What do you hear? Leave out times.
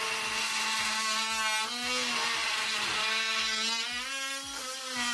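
Ryobi P343B 18V brushed cordless oscillating multi-tool starting up and cutting into a wooden post with a steady buzzing hum.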